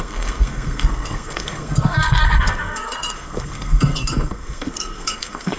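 A single wavering bleat from small livestock, starting about one and a half seconds in and lasting about a second.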